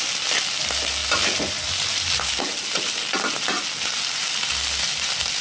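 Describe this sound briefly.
Nasi goreng (rice with petai beans) sizzling steadily in an oiled wok while a metal spatula stirs it, scraping and clinking against the pan many times.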